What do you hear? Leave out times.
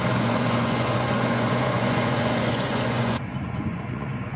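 Bizon Z056 combine harvester at work, its engine and threshing machinery running with a steady mechanical din.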